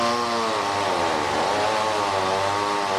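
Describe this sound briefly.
Chainsaw engine running loud.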